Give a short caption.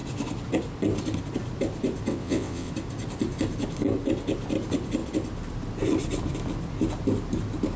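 Cotton bud scrubbing and scraping against the inside of a Kodak Retina IIIS's metal top cover.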